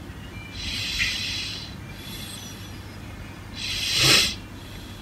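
Soft breaths close to the microphone: a breathy puff about half a second in and a louder, fuller one near the end.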